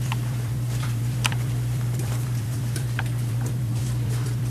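Steady low hum of room tone in a small meeting room, with a few scattered sharp clicks at irregular moments, the loudest near the end.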